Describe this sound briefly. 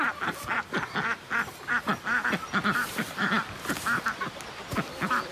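A group of white domestic ducks quacking.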